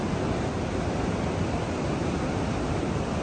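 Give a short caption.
Fast mountain river rushing over rocks: a loud, steady wash of water noise with no let-up.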